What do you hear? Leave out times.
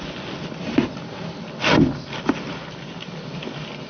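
A handful of irregular knocks or thuds, with a steady thin high tone behind them.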